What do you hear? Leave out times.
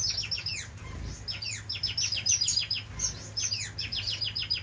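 Caged finches chirping.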